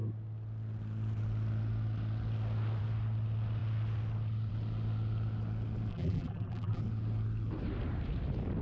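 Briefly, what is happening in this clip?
Propeller-driven jump plane's engine droning steadily, heard from inside the cabin as a low, even hum over rushing air.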